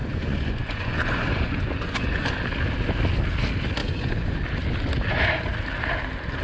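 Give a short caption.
Wind rushing over the microphone and the rumble and rattle of a mountain bike running fast downhill over a rough trail, with scattered clicks and knocks from the bike.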